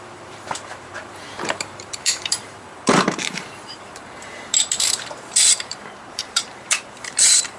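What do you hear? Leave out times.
Hand ratchet clicking in quick runs as a spark plug socket on an extension loosens the spark plugs in a VW 1.8T four-cylinder head, between scattered metal clicks and taps of the tools.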